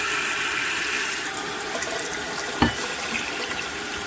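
Kitchen faucet running water into a glass measuring cup in a stainless steel sink. A single sharp knock comes about three seconds in.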